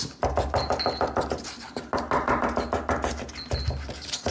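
Felt-tip marker tapping and scratching on paper in rapid, irregular ticks, several a second, as a hand tremor bounces the tip on and off the sheet. This is the sign of essential tremor: without the hand resting on the table, the pen cannot be kept on the paper while drawing a spiral.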